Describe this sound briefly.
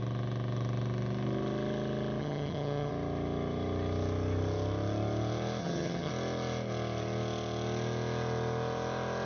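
Pickup truck engine held at high revs during a burnout, spinning the rear tyres into smoke.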